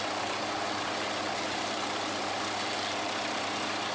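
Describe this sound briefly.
MQ-8B Fire Scout unmanned helicopter's turboshaft engine and main rotor running steadily as it hovers and settles toward the deck to land. There is a constant low rotor hum under a broad turbine rush.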